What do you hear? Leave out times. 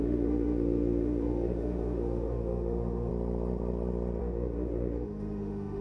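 2011 Kawasaki ZX-6R's inline-four engine idling steadily just after being started.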